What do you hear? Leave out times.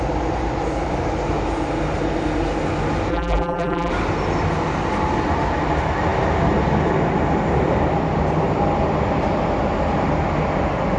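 MTR M-Train electric multiple unit heard from inside the car, running through a tunnel with steady wheel and track noise.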